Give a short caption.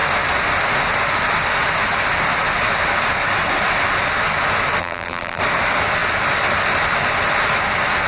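Inside an R68A New York City subway car running between stations: steady rail and running noise throughout.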